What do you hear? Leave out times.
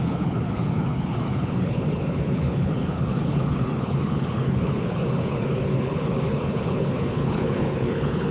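ChS7 electric locomotive creeping up to couple onto a passenger train.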